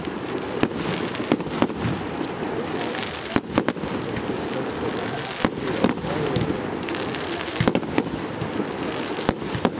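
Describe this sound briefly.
Aerial fireworks going off in quick succession.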